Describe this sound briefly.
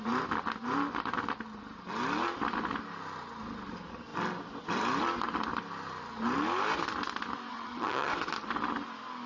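Lamborghini Urus 4.0-litre twin-turbo V8 running loud just after a cold start.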